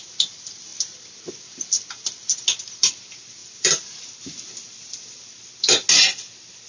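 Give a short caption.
Metal slotted spatula clinking and tapping against a stainless steel pot while turning and lifting salmon patties frying in oil.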